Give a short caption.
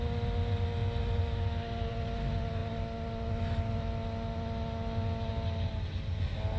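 Suzuki GSX-R sportbike's inline-four engine cruising at steady revs, with strong wind rumble on the onboard microphone.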